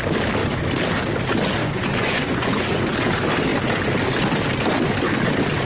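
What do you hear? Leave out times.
Location sound of a crowd of men walking outdoors: a steady rumble of wind on the microphone with many irregular footfalls and rustles of heavy clothing and bags.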